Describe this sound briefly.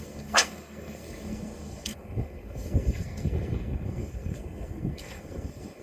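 Low steady rumble and hum of a fishing boat's engine, with some wind on the microphone.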